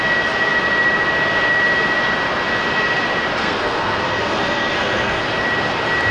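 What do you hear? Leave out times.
Boeing 737-800's CFM56-7B turbofans at takeoff thrust during the takeoff roll.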